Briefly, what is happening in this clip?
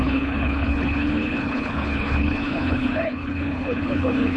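Wheel loader's diesel engine running steadily under load.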